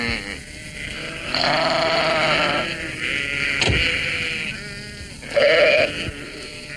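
A flock of sheep bleating, several quavering bleats one after another, the longest about one and a half seconds in, with a single sharp click about three and a half seconds in.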